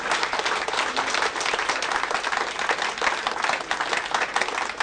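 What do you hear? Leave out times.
Audience applauding: a few scattered claps.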